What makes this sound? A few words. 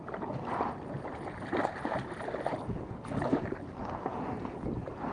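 fish splashing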